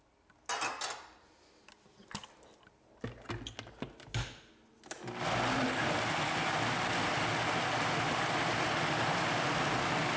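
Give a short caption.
A few knocks and clinks as the blender jar is handled.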